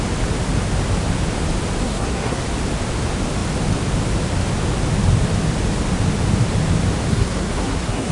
Sound effects > Other
Relatively quiet room atmosphere. The Zoom H2essential recorder was used to record this sound.